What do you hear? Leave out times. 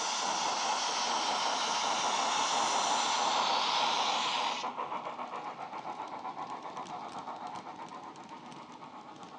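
Sound-fitted Hornby Q6 model steam locomotive, its DCC decoder playing through a small 27 mm speaker.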